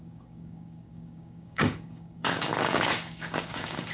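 Tarot deck being shuffled by hand: a sharp snap of cards a little under two seconds in, then a brief burst of rapid card riffling, with smaller crackles after it.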